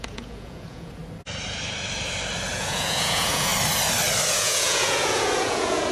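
Radio-controlled model Me 262 jet making a low, fast pass: its engine whine swells to its loudest about three and a half to four and a half seconds in, then drops in pitch as it goes by. Before that, about one and a half seconds in, a fainter, more distant engine sound cuts off suddenly.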